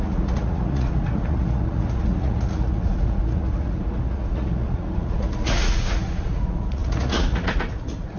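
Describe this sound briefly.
Inside a Hino Blue Ribbon City KL-HU2PREA city bus: the steady rumble of the engine and running gear.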